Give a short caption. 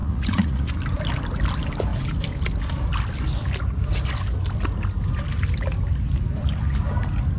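Water trickling and splashing, with many small sharp splashes over a steady low rumble.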